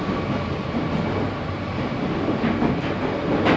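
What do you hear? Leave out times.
A London Underground Northern Line tube train running through a tunnel, heard from inside the carriage. The wheels on the rails make a steady rumble, with scattered sharp clicks and knocks.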